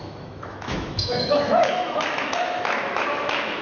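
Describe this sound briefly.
Table tennis points being played: the celluloid ball clicking off the bats and the table in rapid, irregular rallies, echoing in a large hall, with bursts of spectators' voices between points.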